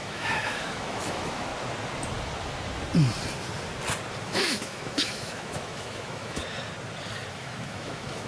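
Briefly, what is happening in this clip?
A person breathing hard while climbing a steep rocky slope.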